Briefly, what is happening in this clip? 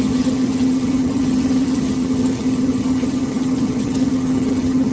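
A steady machine hum.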